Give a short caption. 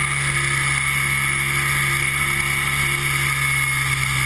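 Microlight trike's engine and propeller running loud and steady.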